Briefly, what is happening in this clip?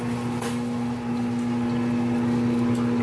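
Crankshaft grinder running, its abrasive wheel grinding a crankpin journal on a Triumph 650 unit crankshaft as the crank turns in the chucks. A steady machine hum under the even noise of the wheel on the steel, slowly growing a little louder.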